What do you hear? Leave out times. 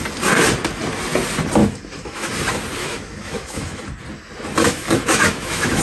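Handling noise from a large cardboard statue box being turned and opened: irregular scraping and rustling with scattered knocks.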